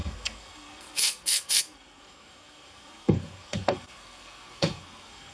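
Three quick hisses from a handheld spray can fired at a thin wooden-stick model frame, the loudest sounds here, followed in the second half by several light knocks and clicks as the sticks are handled.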